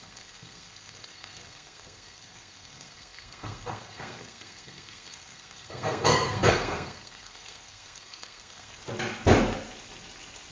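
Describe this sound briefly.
Gnocchi in a pea cream with guanciale sizzling steadily in a frying pan on a gas hob.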